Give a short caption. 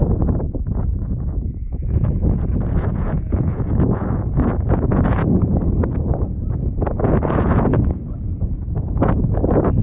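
Wind buffeting the microphone, with a constant low rumble and irregular gusts throughout.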